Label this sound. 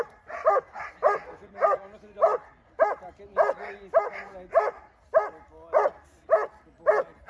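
dog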